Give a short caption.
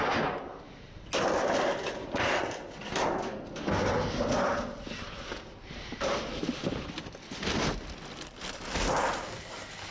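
Rummaging through a dumpster of debris: cardboard boxes shifted and tossed aside, with many irregular thumps, knocks and clatters as wood scraps and sheet metal are moved and pulled out.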